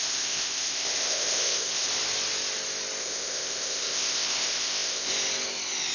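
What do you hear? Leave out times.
Low-pressure water spray hissing onto a car's painted bodywork as it is rinsed.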